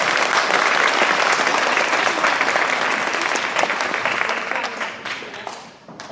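Audience applauding, many hands clapping together, fading out over the last second or two.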